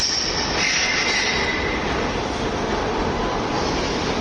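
Moscow metro train running with a loud steady rumble. About a quarter second in there is a knock, followed by a brief high squeal lasting a second or two.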